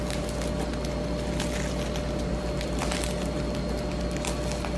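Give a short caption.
Scattered light crackles as a breadcrumb-coated fried corn dog is handled, over a steady electrical hum and hiss.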